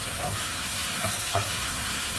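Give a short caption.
Fried carp and chili paste sizzling in a wok while a plastic spatula stirs them, with a few knocks of the spatula against the pan.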